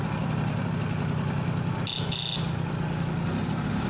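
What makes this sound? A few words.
moped engine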